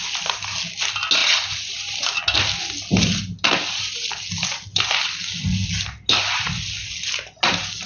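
Hands kneading mashed boiled potato in a steel platter, working in added salt. The strokes are irregular squishing and scraping, one or two a second.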